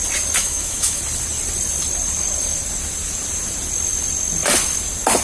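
Steady, high insect chirring from the surrounding trees, with two sharp knocks close together near the end.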